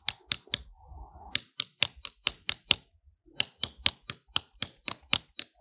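A hammer tapping a steel nail into a lithium-ion battery cell resting on a stone, in three runs of quick, ringing metallic strikes, four or five a second, with short pauses between. The nail punches a hole in the cell without setting off any venting.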